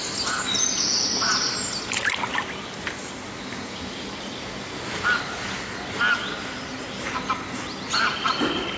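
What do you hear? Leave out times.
Several birds chirping and calling over and over.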